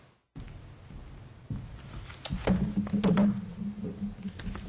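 A cluster of loud knocks and thumps, things being handled and set down on a conference table close to a table microphone, loudest about two and a half to three and a half seconds in, with a low steady hum coming in at the same time.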